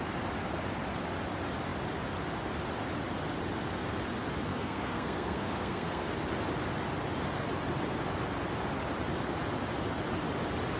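Steady rush of white-water rapids as a rocky river pours over and between boulders.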